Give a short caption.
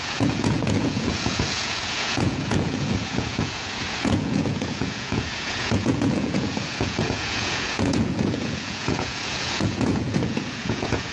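Aerial fireworks display.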